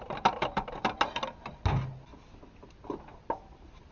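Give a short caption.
Steel pry bars clinking and rattling rapidly against a Toyota 3VZ-E V6's crankshaft pulley as they are rocked back and forth to work the pulley off its shaft.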